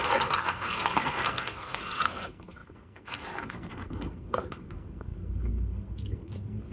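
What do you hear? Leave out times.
Close-up chewing and crunching of fast food, mixed with handling of paper food packaging.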